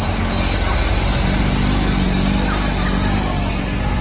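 Porsche 911's flat-six engine running with a low, steady note as the car rolls slowly past at close range.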